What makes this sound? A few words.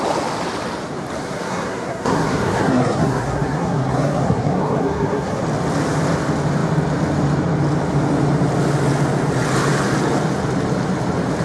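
wind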